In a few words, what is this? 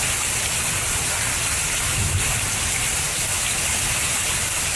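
rain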